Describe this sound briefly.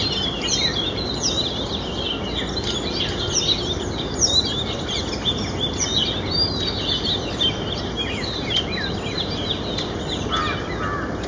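Several wild birds calling.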